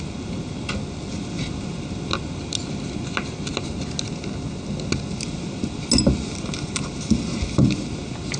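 Small, scattered clicks and taps of a precision screwdriver turning a tiny screw into a Samsung Galaxy S4's plastic frame, and of small phone parts being handled. The loudest tap comes about five and a half seconds in.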